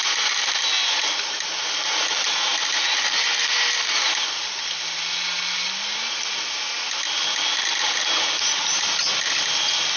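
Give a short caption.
Car engine and road noise inside the cabin, fast-forwarded so it sounds like a high whine.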